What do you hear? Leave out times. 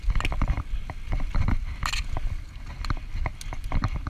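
Mountain bike rolling over a bumpy dirt trail: steady low tyre and wind rumble on the camera, broken by frequent sharp knocks and rattles from the bike as it hits bumps.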